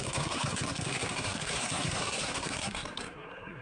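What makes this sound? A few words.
sewing machine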